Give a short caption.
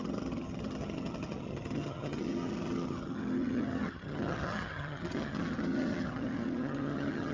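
KTM 250 EXC two-stroke dirt bike engine running under load.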